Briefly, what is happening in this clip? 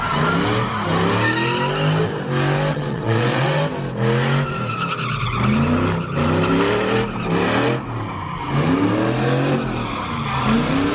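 Pickup truck doing donuts.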